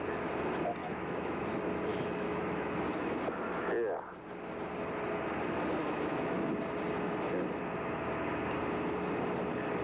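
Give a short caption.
Steady hiss from an open radio link.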